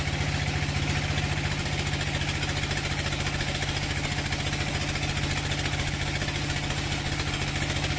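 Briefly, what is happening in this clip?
Band sawmill running as its blade cuts lengthwise through a black teak log.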